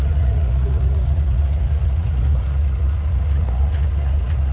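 Vehicle engine idling: a steady low rumble with no change in level.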